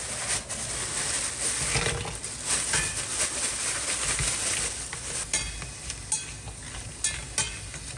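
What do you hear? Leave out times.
Food sizzling as it fries in a hot pan while being stirred.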